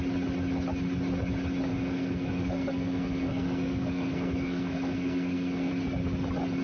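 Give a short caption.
Engine of a wooden longboat running steadily under way, a constant drone that holds one pitch.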